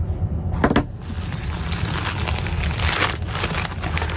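Plastic mailer packaging being pulled open and handled: two sharp clicks about a second in, then crinkling, rustling plastic.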